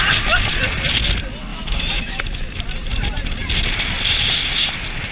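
Roller coaster train running along its steel track, with a steady low rumble and wind rushing past the onboard camera, and riders shouting and yelling over it. The noise drops near the end as the ride winds down.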